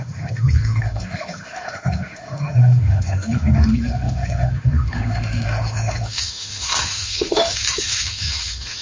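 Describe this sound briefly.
Pieces of pointed gourd frying in hot oil in a wok.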